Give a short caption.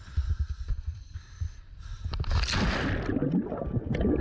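Wind buffeting the microphone on a boat deck.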